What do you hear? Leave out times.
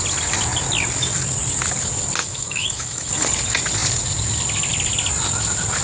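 Steady high-pitched insect chorus with scattered short bird chirps.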